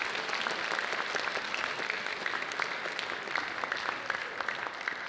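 Audience applauding: dense, even clapping after the dance ends, easing slightly near the end.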